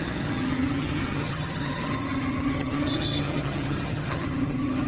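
Royal Enfield Shotgun 650 motorcycle's 648 cc parallel-twin engine pulling away under riding, its note rising three times in a row with short breaks between.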